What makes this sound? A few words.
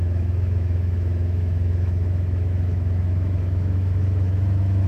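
car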